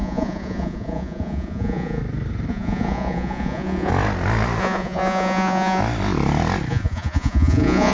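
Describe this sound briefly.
Enduro motorcycle engine running.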